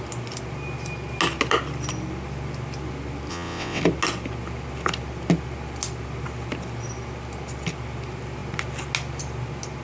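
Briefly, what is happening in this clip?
Utensils knocking and clicking against a mixing bowl as butter is worked in it.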